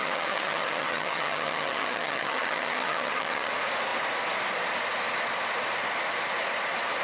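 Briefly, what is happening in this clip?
The Mount Washington Cog Railway's M1 biodiesel locomotive is running with a steady, even mechanical noise.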